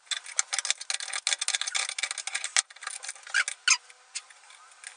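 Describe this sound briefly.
Rapid metallic clicking and rattling of steel nuts and threaded rods being worked by hand on a steel welding table.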